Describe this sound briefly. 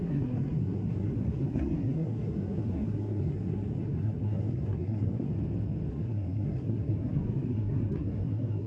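Cabin noise of a Boeing 737-800 at takeoff thrust: the CFM56-7B turbofans give a loud, steady low noise through the takeoff roll and lift-off.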